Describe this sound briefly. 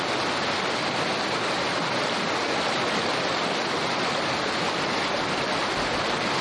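Small creek babbling and rushing steadily, an even wash of running water with no change in level.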